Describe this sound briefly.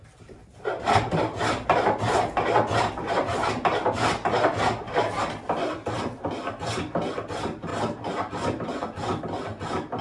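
Wood being shaped by hand with a rasping tool.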